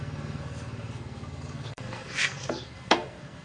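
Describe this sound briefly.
Sharp metallic clicks and knocks of parts and tools being handled.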